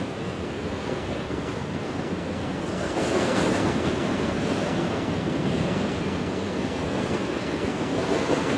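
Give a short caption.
Double-stack intermodal freight cars rolling past, a loud steady rumble of steel wheels with clickety-clack over the rail joints.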